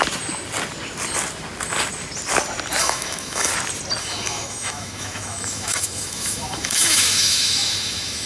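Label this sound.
handling noise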